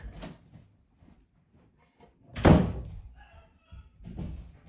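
A door shutting with one loud thud about two and a half seconds in, among softer knocks and bumps.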